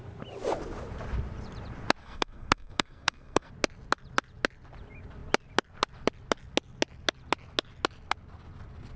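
A whoosh about half a second in, then rapid hand claps in batting gloves, about four a second, in runs broken by two short pauses.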